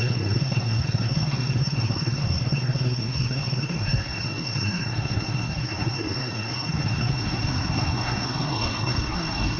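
Steady low rumble of outdoor background noise, with faint steady high-pitched tones held above it.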